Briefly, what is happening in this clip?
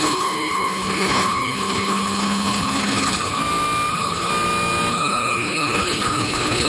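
Porsche 911 GT3 Cup's 3.8-litre flat-six heard from the cockpit at full throttle, with a whine rising steadily in pitch as the car gathers speed down a long straight.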